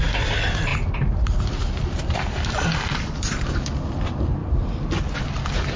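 Scattered light clicks and knocks from a hand-held camera being handled close to an excavator's steel track, over a steady low rumble.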